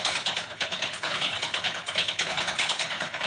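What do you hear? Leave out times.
Homemade electric-motor-driven magnet flapping engine with a bicycle ratchet, running.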